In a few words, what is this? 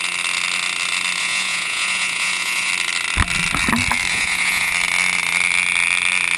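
model diesel engine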